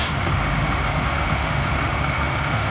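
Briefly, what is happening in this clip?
Fire engine's diesel engine idling steadily.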